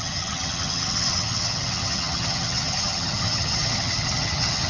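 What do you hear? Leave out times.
Vintage Allis-Chalmers tractor's engine running steadily as it tows and drives an old pull-type header harvesting grain, getting gradually louder as it approaches.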